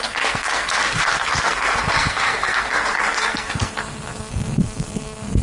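Audience applauding for about four seconds, then dying away to a steady electrical hum. Near the end come two heavy thumps from the microphone being handled on its stand.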